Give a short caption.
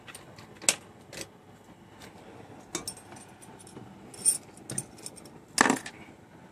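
Handling noise: scattered clicks, knocks and light metallic clinks.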